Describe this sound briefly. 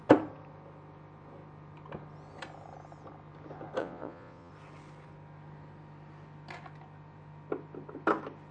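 Scattered clicks, taps and light rustles of hands handling thread at a sewing machine's needle and presser foot.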